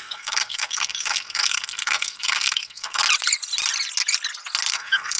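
A chisel being struck again and again as a mortise is chopped by hand into a wooden stool leg: sharp, irregular wooden taps and knocks, about three a second.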